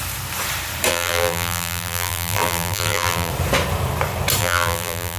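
Steel spatula stirring and scraping thick masala gravy around a kadhai while it sizzles on the heat, with a few sharp knocks of the spatula against the pan.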